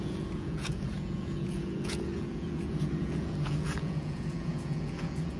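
An engine running steadily, a low even hum, with a few light clicks about a half, one and a half and three and a half seconds in.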